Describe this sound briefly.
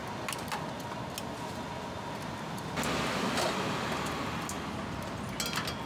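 Busy market ambience.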